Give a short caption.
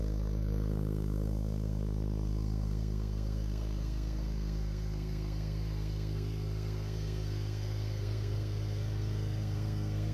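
A 2021 Honda CBR1000RR-R Fireblade's inline four-cylinder engine idling steadily through an Akrapovič exhaust.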